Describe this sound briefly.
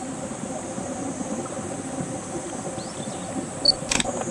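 Small shallow stream trickling steadily over stones.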